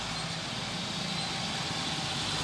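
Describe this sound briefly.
Steady road-traffic noise, with vehicle engines idling.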